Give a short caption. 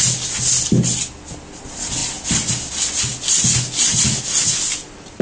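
Wooden rolling pin rolling out a ball of floured dough on a worktop: repeated rubbing strokes with a few knocks.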